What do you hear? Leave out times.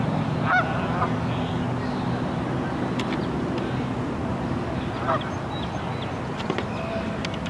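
Canada geese honking: a series of short calls, about six.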